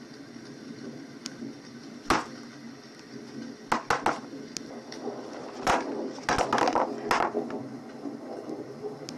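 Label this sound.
toy handling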